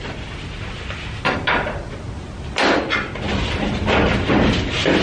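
Sheet-metal stove pipe knocking and clanking as an elbow and a length of duct are worked together by hand: a run of sharp knocks, the loudest about three seconds in.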